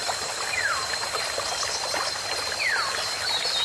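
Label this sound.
bird chicks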